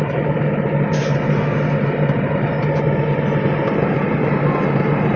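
Heavy-equipment diesel engine running steadily at a constant speed, with a couple of faint clinks.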